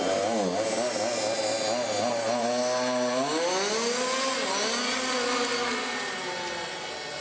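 Small nitro (glow-fuel) engine of a radio-controlled car, blipped in short revs, then climbing steeply in pitch as the car accelerates away. The pitch then slowly drops and the sound grows fainter near the end as the car moves off.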